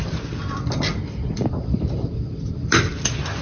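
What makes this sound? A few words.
pliers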